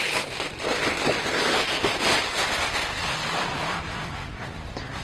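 Thin plastic bag rustling and crinkling as a boxed figure is slid out of it and the bag is crumpled in hand, dying down after about four seconds.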